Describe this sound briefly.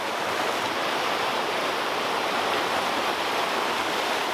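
Small waterfall cascading over boulders in a rocky creek: a steady, unbroken rush of falling water.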